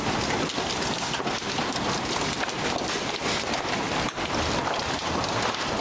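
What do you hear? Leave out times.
Heavy thunderstorm rain mixed with hail pelting down, a dense steady hiss dotted with many sharp hits.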